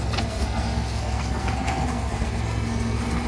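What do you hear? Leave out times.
Caterpillar mini excavator's diesel engine running steadily while its hydraulics dig soil.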